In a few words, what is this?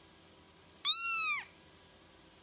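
kitten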